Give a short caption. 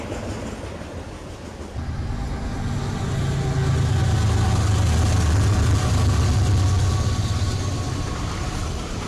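Freight trains passing close by.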